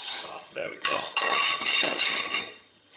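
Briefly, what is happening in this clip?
Steel exhaust tube clanking against metal, a few sharp knocks that ring on briefly.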